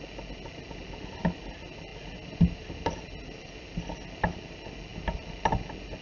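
Clay being handled and rolled flat with a wooden dowel on a wooden board: a handful of soft, scattered knocks and taps over a faint steady hiss.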